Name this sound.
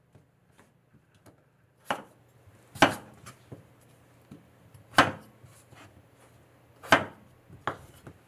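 kitchen cooking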